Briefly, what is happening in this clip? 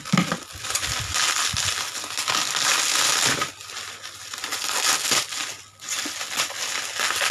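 Plastic packaging being handled and unwrapped by hand, crinkling and crackling.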